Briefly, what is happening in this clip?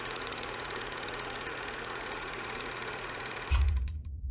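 Old film projector running: a steady, fast mechanical clatter over a low hum.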